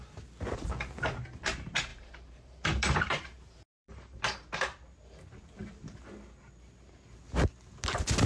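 Irregular knocks, clatters and rustling, with the sound cutting out completely for a moment about three and a half seconds in; the loudest knocks come near the end.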